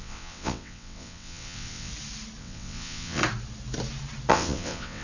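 A few light knocks and some rubbing as items are handled and set down on a wooden tabletop.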